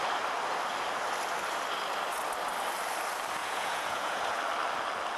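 Steady rushing street noise as an articulated tram pulls away along its rails.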